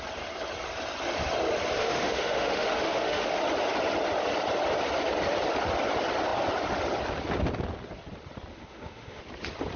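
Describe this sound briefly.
Keikyu Line electric train passing close at speed.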